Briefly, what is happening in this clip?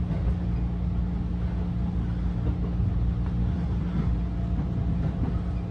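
Running noise of a JR 211 series electric multiple unit heard inside the passenger car: a steady low rumble of wheels on rail under a constant hum.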